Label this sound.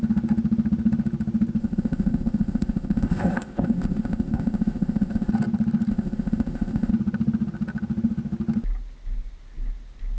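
motorcycle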